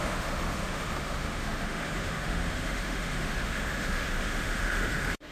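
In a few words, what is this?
van engine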